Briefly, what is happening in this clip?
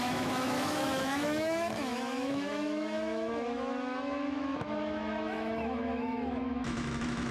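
Naturally aspirated Honda Civic drag car's engine at full volume.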